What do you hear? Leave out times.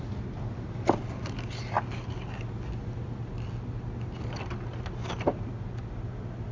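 Thick glossy card-stock pages of a spiral-bound wall calendar being handled and turned: soft paper rustles and a few sharp clicks, over a steady low hum.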